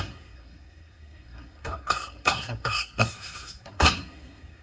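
Metal spoon clinking and scraping against steel cookware as shallot sauce is spooned into a stainless steel sauce boat: a scattered series of sharp clinks, the loudest about four seconds in.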